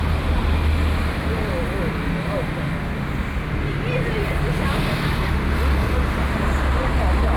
In front of a convenience store, Night traffic sounds, Binaural recordings, Sony PCM D50 + Soundman OKM II